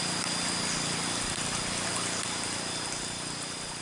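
Outdoor ambience with a steady high-pitched insect drone over a hiss and a faint low hum, broken by four short sharp clicks in the first two and a half seconds. It grows fainter near the end.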